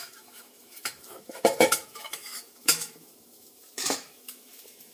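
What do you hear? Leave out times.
A slotted spatula tapping and scraping against a stainless steel mixing bowl in a string of irregular clicks while bread soaks in the egg mixture.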